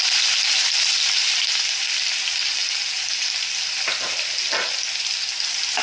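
Freshly chopped onion sizzling in hot oil in a non-stick kadhai, the sizzle easing slowly as it settles. In the second half a spoon stirs it, scraping the pan four times.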